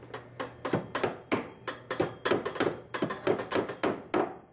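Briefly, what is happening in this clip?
Hammer driving a copper pipe hook into a wooden joist.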